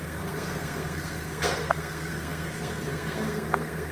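Steady low hum of a room's background, with two brief faint clicks, one near the middle and one near the end.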